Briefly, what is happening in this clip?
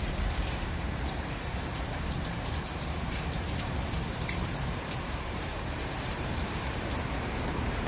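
A thin trickle of water falling from a drainpipe into a shallow pool, a steady patter of small splashes, with a low rumble underneath.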